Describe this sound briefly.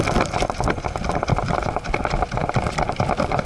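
Siberian husky's paws and claws pattering on wooden boardwalk planks in a fast, continuous run of taps, picked up close by a camera strapped to the dog's back.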